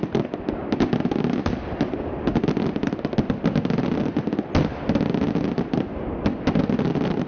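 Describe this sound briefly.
Daytime fireworks barrage.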